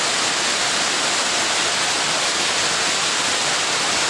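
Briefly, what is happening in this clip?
Steady, unbroken rushing of flowing water.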